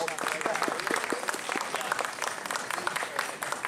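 A crowd applauding with many hands clapping, with a voice calling out at the very start.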